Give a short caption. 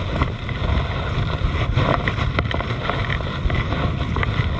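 Sea kayak being paddled over choppy water: paddle splashes and water lapping against the plastic hull.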